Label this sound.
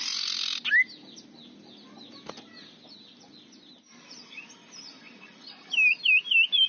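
common iora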